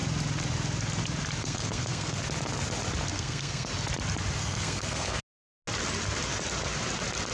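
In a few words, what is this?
rain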